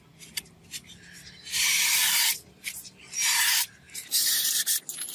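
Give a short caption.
Knife blade slicing through a block of floral foam in a series of scraping strokes.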